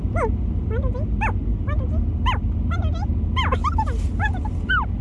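High-pitched, sped-up chipmunk-effect voices chattering in short, irregular squeaks that rise and fall, over the steady low rumble of the car.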